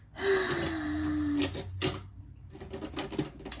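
A breathy vocal sigh with a falling pitch, about a second long, then a sharp click and a quick run of small plastic clicks and taps as makeup items are picked up and handled.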